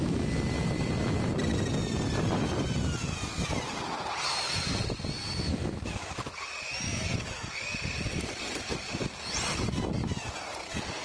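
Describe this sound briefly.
Team Associated RC8.2e 1/8-scale electric buggy on a 4S battery, its motor whining up and down in pitch with the throttle, with a dense rush of tyre and wind noise during the longer fast stretches, heard close up from on board the buggy.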